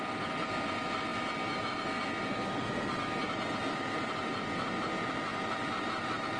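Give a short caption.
Helicopter in flight, heard from inside the cabin: a steady engine and rotor noise with a constant whine of several high tones over it.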